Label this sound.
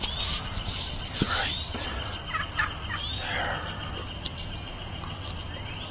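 turkey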